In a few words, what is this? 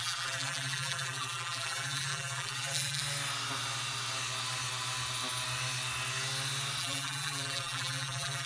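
orbital sander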